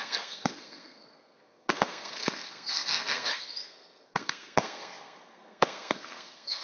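A "Two Parrots Fighting" consumer firework cake firing: a string of sharp bangs at uneven intervals, some followed by shrill, wavering whistles and dense crackling. The whistles are meant to sound like squabbling parrots.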